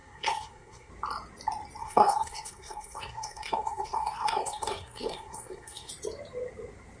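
Labrador retriever eating rice and chicken from a steel bowl: faint, irregular chewing, licking and smacking sounds.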